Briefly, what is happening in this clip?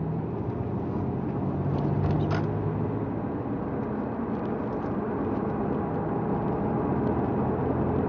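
A 1991 Honda NSX's 3.0-litre V6, fitted with a SPOON exhaust manifold and a titanium muffler, running steadily as the car is driven, with road noise beneath.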